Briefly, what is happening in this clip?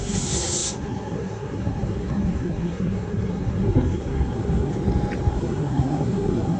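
Comeng electric suburban train pulling out of a platform with a steady electrical hum.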